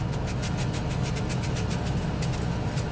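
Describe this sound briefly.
Serrated vegetable peeler scraping the skin off an apple in quick, faint, repeated strokes.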